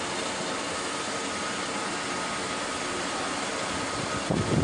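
Home-built recirculating cone protein skimmer and sump plumbing running: a steady rushing hiss of water and air with a faint hum from the skimmer's pump. A brief low rumble comes near the end.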